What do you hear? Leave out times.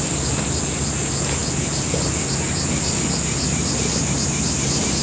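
Insects calling in grass.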